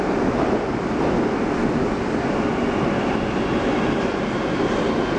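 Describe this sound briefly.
Rusich 81-740/741 metro train heard from inside the car: the steady rumble of running through the tunnel.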